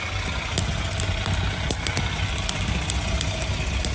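Wood fire burning in the firebox of a small raku kiln: irregular sharp crackles from the burning wood blocks, two or three a second, over a steady low rumble of flame.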